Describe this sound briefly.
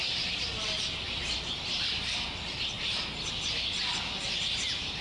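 A colony of cliff swallows chattering: many high calls overlapping without a break.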